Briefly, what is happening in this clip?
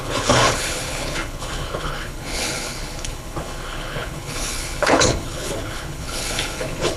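A metal spoon scraping the last of the cream of mushroom soup out of its can.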